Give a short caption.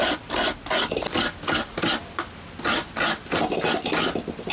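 A coconut half scraped against the serrated metal blade of a hiramanaya, the Sri Lankan wooden coconut-grating stool.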